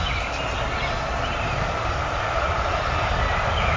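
Low rumble of an approaching freight train's locomotives, growing slowly louder, with a faint steady hum above it.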